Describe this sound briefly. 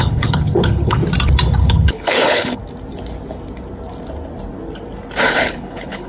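Drink-making sounds.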